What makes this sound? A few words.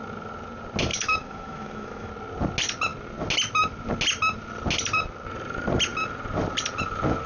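squeak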